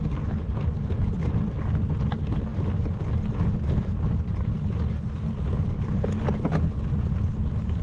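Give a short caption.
Wind buffeting the microphone of a mountain bike's action camera while riding over a dirt track, a steady low rumble with scattered clicks and rattles from the bike on the rough ground.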